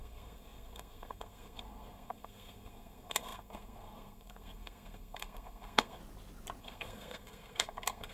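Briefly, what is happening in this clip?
Mouse button clicking, sharp irregular clicks as the button is pressed and released for each paint stroke drawn in MacPaint, over a faint steady hum.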